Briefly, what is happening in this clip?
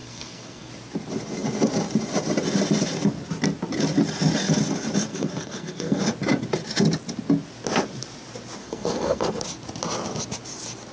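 Close handling noise.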